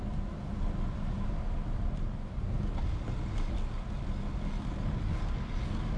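Steady low rumble of street traffic heard from a moving bicycle.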